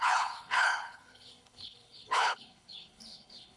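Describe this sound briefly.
A dog barking off-camera.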